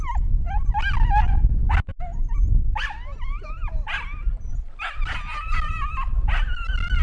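Small white terrier yelping, whining and yipping in a rapid, excited string of high-pitched calls at a shark swimming just below the wharf edge, over a steady low rumble.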